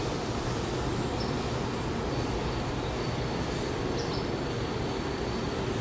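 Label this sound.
train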